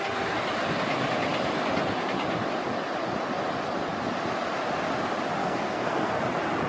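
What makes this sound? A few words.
ocean waves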